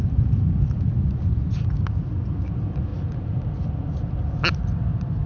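Steady low rumble that starts suddenly, with a few faint short chirps or clicks above it, the clearest about four and a half seconds in.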